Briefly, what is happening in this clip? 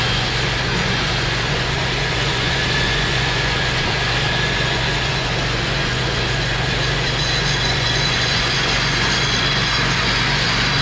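Predator 670 V-twin engine of a homemade golf-car-limo go-kart running steadily.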